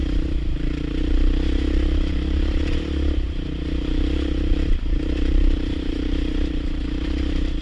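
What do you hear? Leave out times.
Off-road motorcycle engine running at a fairly steady throttle while riding a muddy trail.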